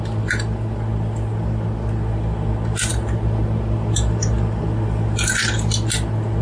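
Hard plastic parts of a transformable robot action figure clicking as a small purple piece is fitted into its chest. A handful of short, separate clicks, the sharpest about two and a half seconds in and a few more close together near the end.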